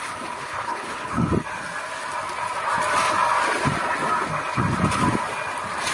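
Wind buffeting the microphone in uneven gusts over a steady hum and the rush of the sea around a small outrigger fishing boat.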